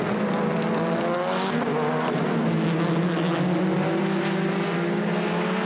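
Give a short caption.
Lancia Delta HF Integrale EVO Proto's 500 hp 2.0-litre turbocharged four-cylinder engine at racing speed, revs climbing and dropping again and again with fast sequential-gearbox shifts.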